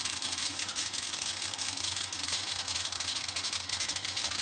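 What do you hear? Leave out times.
Pro stock 4x4 pulling truck engine idling steadily with a deep, even rumble.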